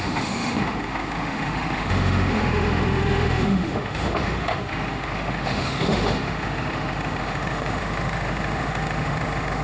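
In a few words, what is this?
backhoe loader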